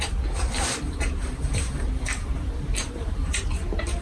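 A mouthful of pork trotter and rice being chewed, heard as faint wet mouth clicks and smacks at an irregular pace, two or three a second.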